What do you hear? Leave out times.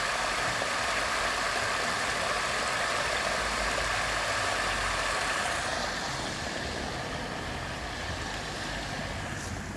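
Swimming pool being drained through a hose.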